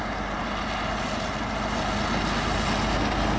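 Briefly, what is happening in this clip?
Heavy trucks and cars passing on a wet road, tyres hissing on the wet tarmac over the diesel engines.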